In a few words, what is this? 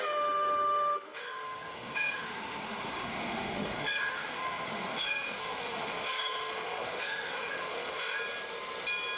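steam whistle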